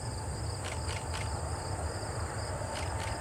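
Steady high-pitched insect chorus, crickets, in several shrill bands, with a few faint clicks, over a low rumble.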